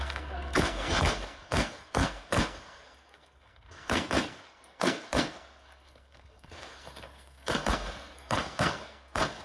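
Semi-automatic pistol firing about eighteen shots, mostly in quick pairs of two per target, in three strings with short pauses between them while the shooter moves.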